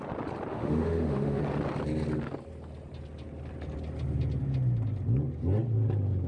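Honda Civic EK hatchback's swapped-in Type R four-cylinder engine, heard from inside the cabin, revving up hard under acceleration. The pitch climbs, drops suddenly a little under halfway through, then climbs again and dips twice in quick succession near the end.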